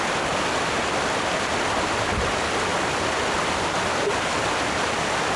Qingyun Rd., Tucheng Dist., New Taipei City - sound of streams
sound of water streams
Zoom H4n +Rode NT4
Tucheng District, New Taipei City, Taiwan, 16 February 2012